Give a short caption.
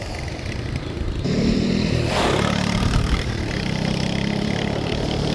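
Small ATV engine running as it is ridden along a gravel driveway, the pitch rising and falling with the throttle.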